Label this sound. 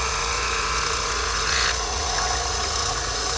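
vacuum pump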